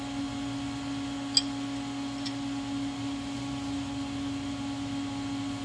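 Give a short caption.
Steady hum from a Haas CNC lathe standing powered up with its spindle still. Over it come a scattering of light metallic clicks and taps from a hex key and hand working the True Bore chuck.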